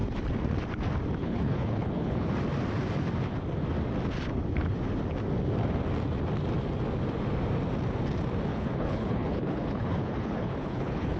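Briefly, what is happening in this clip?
Sea-Doo personal watercraft's engine running while it rides over choppy water, with heavy wind buffeting the microphone. The sound stays steady and dense throughout.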